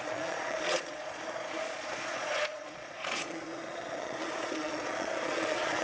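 Handheld stick blender running in a pot of thick, soft roasted butternut squash and red pepper, puréeing it into a sauce. The motor gives a steady whine over the churning, easing off for a moment about three seconds in, with a couple of brief knocks.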